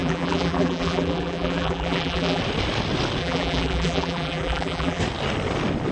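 Wind buffeting the phone's microphone while it travels at speed along the road: a loud, steady rumbling rush with no break.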